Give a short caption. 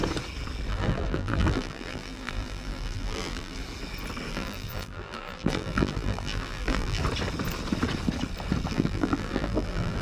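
Mountain bike riding down dirt and rock singletrack: tyres rolling over the trail, with a constant rattle and many knocks from the bike over bumps and roots.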